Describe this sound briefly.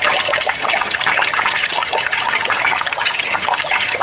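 Mountain spring water running steadily over rocks, a dense, unbroken sound of many small splashes.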